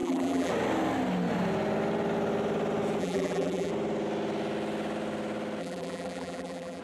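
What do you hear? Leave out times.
Detroit Diesel 12V92 two-stroke V12 diesel of a Rite 750 four-wheel-drive tractor running steadily as the tractor moves past, growing louder.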